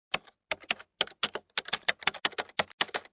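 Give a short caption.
Typing on a computer keyboard.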